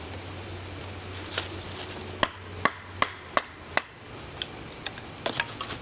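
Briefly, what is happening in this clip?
Batoning: a baton striking the spine of a Farson hatchet, driving its blade down through a small upright stick of wood.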